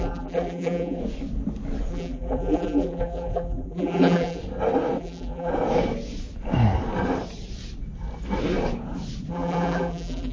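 Steel drain-cleaning spring being pushed by hand up a sewer pipe, scraping and rubbing against the pipe and pit in repeated, irregular strokes about once a second.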